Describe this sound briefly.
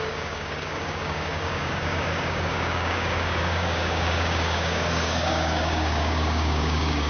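Heavy diesel trucks' engines running as they pass on the bend.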